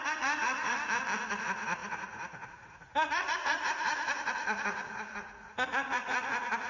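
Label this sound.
laughter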